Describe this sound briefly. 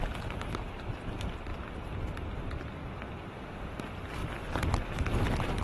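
Hurricane wind and driving rain, with raindrops hitting the camera in many sharp ticks.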